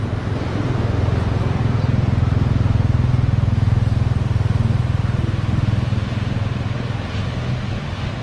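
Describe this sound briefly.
Motor vehicle engines passing on a road.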